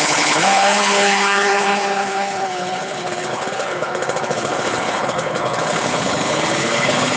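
Tuned two-stroke Kawasaki Ninja 150 drag bike engine revving, then launching about half a second in: the note jumps up sharply in pitch and holds high, with small dips, and then falls away in level as the bike pulls off down the strip. A second engine note rises in pitch near the end.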